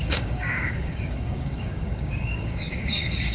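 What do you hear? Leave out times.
Crows cawing faintly a few times.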